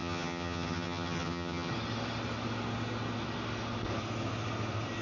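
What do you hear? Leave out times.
Steady low mechanical hum over constant background noise, with a few short sharp clicks scattered through it.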